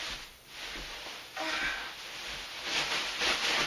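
A child shifting and struggling in a beanbag chair: rustling of the chair's fabric and bead filling in several bursts, the longest near the end, with breathy effort and a short vocal sound about one and a half seconds in.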